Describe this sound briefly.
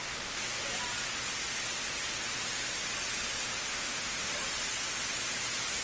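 Heavy rain pouring down: a steady, loud hiss, with water streaming off the roof edge.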